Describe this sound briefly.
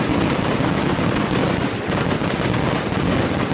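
Aerial fireworks launching and bursting at close range: a few separate bangs.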